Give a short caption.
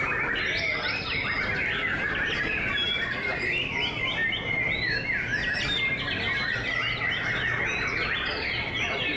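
White-rumped shamas singing without pause.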